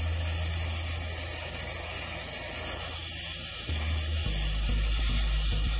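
Sandblasting nozzle giving a loud, steady hiss as the abrasive jet strikes the rusty steel body of a dump truck. A fainter low hum runs underneath and shifts in pitch a few times in the second half.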